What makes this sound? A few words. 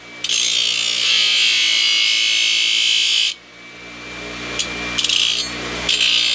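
power tool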